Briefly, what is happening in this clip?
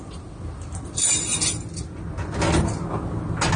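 Small hard items clinking and jangling as someone rummages at a cupboard, with scattered sharp clicks and knocks.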